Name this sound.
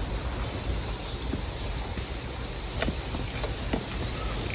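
insects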